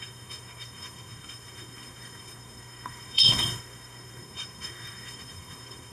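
A paintbrush tapped once against a glass water jar about three seconds in: a sharp clink with a brief glassy ring. Around it come faint scratchy strokes of a watercolour brush on paper.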